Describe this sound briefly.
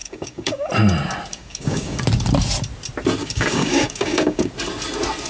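Mechanical clocks ticking, with a few knocks and rubs as hands handle a wooden clock case.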